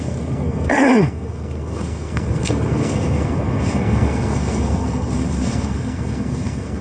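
A man coughs or clears his throat once, about half a second in: a short sound that drops sharply in pitch. A steady low rumble runs underneath.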